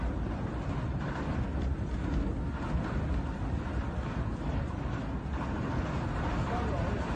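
Loud dust-storm wind blowing without a break, buffeting the phone's microphone with a heavy low rumble.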